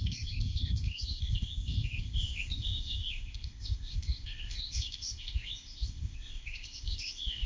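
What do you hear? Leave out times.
Dawn chorus.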